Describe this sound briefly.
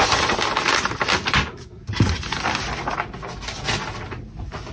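Large paper sheets being picked up and moved, rustling.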